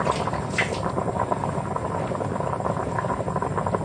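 Water boiling in a pot on a gas burner with eggs cooking in it: steady bubbling made up of many small pops.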